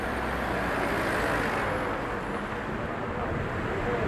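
City street traffic noise: a steady wash of cars driving along a busy road, rising a little near the middle, with faint voices mixed in.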